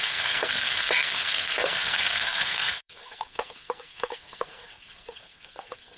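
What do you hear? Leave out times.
A whole fish frying in hot oil in a wok.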